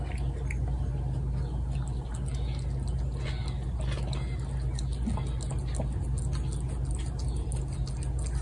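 A cat eating wet cat food: faint chewing and licking clicks, over a steady low hum, with one soft thump a little past halfway.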